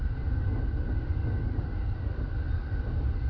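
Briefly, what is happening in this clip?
Electric commuter train running along the line, heard inside the driver's cab: a steady low rumble of wheels on rail.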